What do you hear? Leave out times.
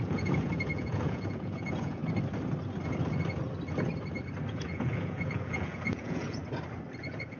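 Suzuki Mehran's small three-cylinder petrol engine running at a steady pace with the tyres rumbling over a dirt track, heard from inside the cabin.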